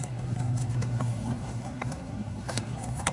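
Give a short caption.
Scattered small clicks and taps of a Yamaha V-Star 1100 carburetor's parts being handled as its black top cover is fitted back on over the slide spring. Under them runs a steady low hum.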